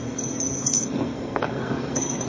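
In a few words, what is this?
toy bell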